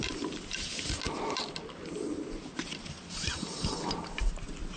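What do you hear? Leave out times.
Cloth rustling and scattered light clicks and taps as a fly rod is slid out of its cloth rod sock and its sections are handled.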